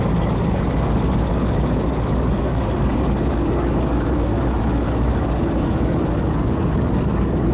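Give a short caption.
Norfolk Southern freight train's diesel locomotives passing close by.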